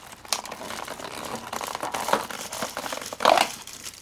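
Plastic takeout packaging crinkling and rustling as bags and lids are handled and pulled off food containers, with a louder crackle about three and a half seconds in.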